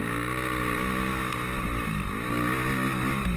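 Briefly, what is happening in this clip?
Dirt bike engine under way on a trail, its revs rising and falling over and over as the throttle is opened and closed through the gears.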